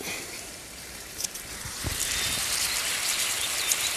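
Cherry and red wine sauce sizzling in a frying pan over a high gas flame, with small crackles; the sizzle gets louder about one and a half seconds in.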